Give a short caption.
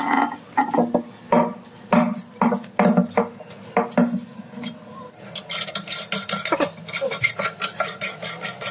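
Hard knocks and clunks as the ceramic wash basin is shifted and set down on the stone counter.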